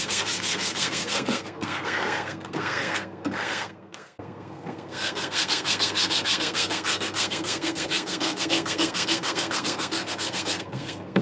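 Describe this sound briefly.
Shinto saw rasp rasping wood off the forearm contour of a Stratocaster-style guitar body. It starts as quick separate strokes that run together into continuous rasping.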